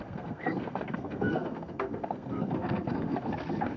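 Hooves of a team of draft horses walking on a dirt road, a steady run of irregular knocks.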